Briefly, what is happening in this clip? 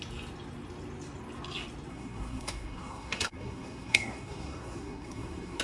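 Liquid batter in a large pot dripping and squishing as it is handled.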